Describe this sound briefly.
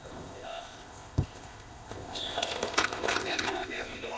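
Footballers shouting short calls to each other on the pitch during play.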